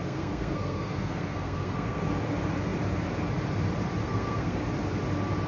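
Steady low rumble and hum, with a thin steady whine above it.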